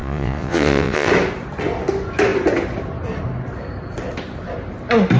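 A Labrador retriever jumping down from a bed onto the floor: two loud thumps about a second in, followed by softer knocks as it comes over, and another short knock near the end.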